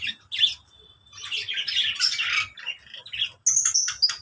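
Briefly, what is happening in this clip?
A mixed flock of caged lovebirds and other small cage birds calling together: shrill chattering and squawks in bursts, broken by short pauses.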